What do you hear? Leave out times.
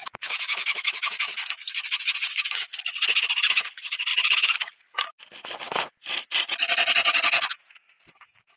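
A small red-framed hand saw cuts through a thin dry branch, making a rasping sound from quick back-and-forth strokes.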